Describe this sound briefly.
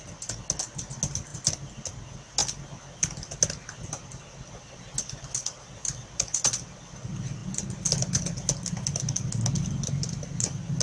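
Typing on a computer keyboard: irregular runs of key clicks as code is entered.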